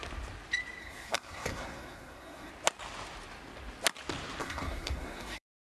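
Badminton rally: four sharp racket strikes on a shuttlecock, roughly one every one and a half seconds, over a low arena hum, with a brief shoe squeak on the court about half a second in. The sound cuts off abruptly to silence near the end.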